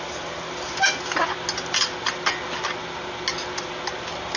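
A few light metal clicks and taps from a wrench working the starter nut on a VW Beetle transaxle, spaced irregularly over a faint steady hum.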